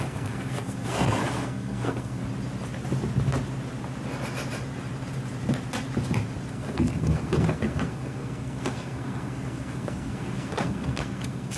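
Light scattered taps, scuffs and rustles of a kitten batting and pouncing on a small toy ball on carpet, over a faint steady low hum.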